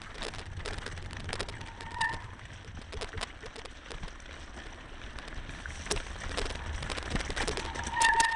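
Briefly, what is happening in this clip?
Mountain bike riding fast down a rough, wet, stony track: a continuous rattle of the bike and camera over rocks, tyre noise and wind on the microphone.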